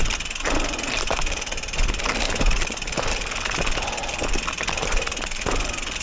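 Mountain bike riding over a forest dirt track: tyres rolling on dirt and twigs, with irregular knocks and rattles from the bike and a low rumble underneath.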